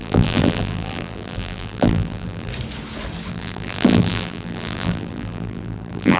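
Stuffed blue plastic bags being handled and stacked: plastic rustling with four dull thumps as bags are set down, about one every two seconds, the loudest a little past halfway.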